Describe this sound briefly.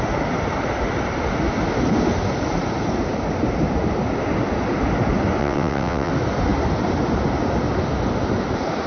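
Steady wash of ocean surf with wind on the microphone.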